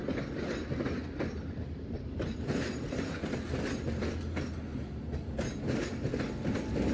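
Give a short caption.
Passenger train approaching and rolling past close by.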